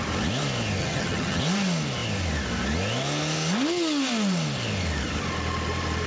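Honda CBR900RR Fireblade's inline-four engine idling through its stock exhaust, blipped three times on the throttle. Each rev climbs higher than the last, and the third is the biggest. The engine falls back to a steady idle about four and a half seconds in.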